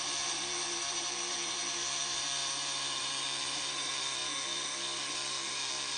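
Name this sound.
angle grinder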